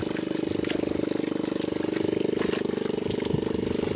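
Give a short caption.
A small fishing boat's engine running steadily with a fast, even pulse. A few light knocks sound over it.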